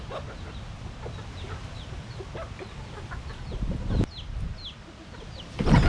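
Feral chickens clucking, with short high peeps from chicks, as they feed around a propped box trap. About six seconds in, the plastic tote trap drops and the flock scatters in a sudden loud burst of flapping wings.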